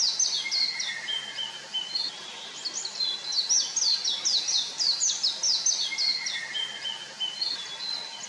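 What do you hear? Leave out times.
Oriental white-eye singing.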